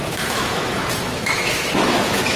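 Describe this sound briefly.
Badminton rally: several sharp racket strikes on the shuttlecock.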